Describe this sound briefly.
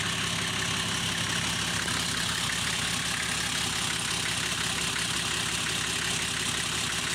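Toyota 1HZ 4.2-litre straight-six diesel idling steadily in a LandCruiser 75 Series, heard at the open engine bay.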